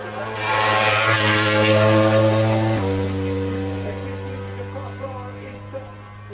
Silverstone Circuit, Towcester, UK - british motorcycle grand prix 2022 ... moto grand prix ...
british motorcycle grand prix 2022 ... moto grand prix qualifying two ... zoom h4n pro integral mics ... on mini tripod ...